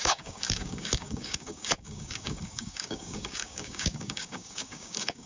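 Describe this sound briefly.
Irregular sharp clicks and light metallic jingling, more than a dozen spread unevenly, as small tools and fasteners are handled at the car's front wheel well.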